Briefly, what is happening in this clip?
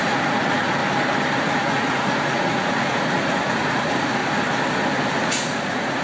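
Semi-truck diesel engines idling: a steady rumble and hiss with a faint steady whine.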